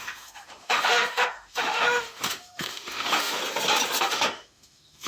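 Rusty steel pipes clinking and knocking against one another and their steel frame as they are shifted by hand, in an irregular run of metallic knocks that pauses briefly near the end.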